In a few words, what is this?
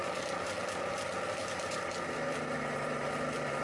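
engine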